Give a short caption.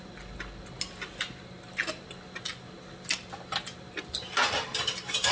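Eating and table sounds.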